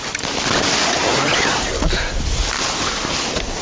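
Close rustling and scraping with many sharp knocks and clicks: handling noise from clothing and gloved hands right at the microphone while a freshly caught perch is taken in hand.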